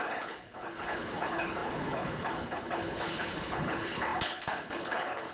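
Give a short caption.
Factory machinery running loudly: a steady hissing clatter with irregular knocks as metal stock is worked.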